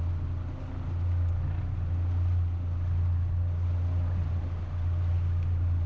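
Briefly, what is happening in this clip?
Evinrude 90 outboard motor running steadily as the boat trolls forward, with a haze of water and wind noise over the engine hum.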